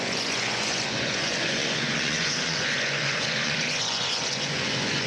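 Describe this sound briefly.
Several supermoto motorcycles racing on track, their engines revving up and down as the riders accelerate, brake and corner, with the pitch rising and falling as bikes pass.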